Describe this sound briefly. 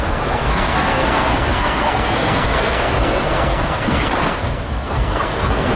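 Small sea waves washing up and draining back on a sandy shore.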